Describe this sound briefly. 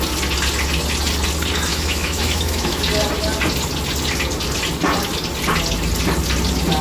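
Steady hiss of food cooking on a stovetop, with scattered clinks and knocks of a utensil against cookware, the sharpest one late on.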